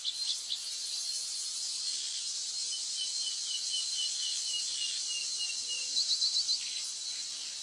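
Steady, dense insect chorus, high-pitched and continuous, with a bird calling over it in short chirps: a few near the start, then a run of about a dozen evenly spaced chirps through the middle, and a quick burst of notes about two-thirds of the way in.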